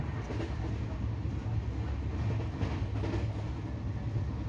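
LHB passenger coach running at speed, heard from on board: a steady low rumble of wheels on rail with a few short knocks from the wheels, the thumping of flat wheels.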